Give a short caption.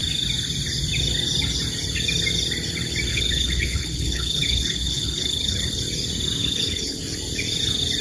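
Steady chorus of forest insects: high-pitched pulsing trills with scattered chirps, going on without a break.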